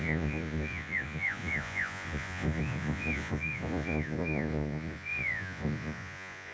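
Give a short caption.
Sea water rushing and splashing at a sailboat's bow.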